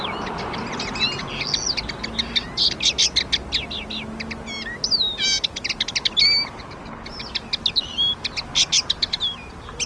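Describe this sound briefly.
Male common linnet singing: long, high-pitched phrases of fast, varied twittering and trills, broken by short pauses between bouts.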